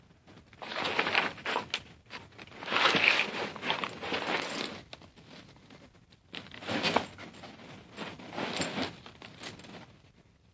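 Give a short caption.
A German Shepherd and a kitten wrestling on a bed.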